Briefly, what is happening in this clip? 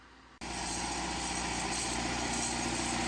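Massey Ferguson 375's four-cylinder diesel engine running steadily under load as the tractor pulls an 11-tine cultivator, slowly fading as it moves away, with a few short bird calls.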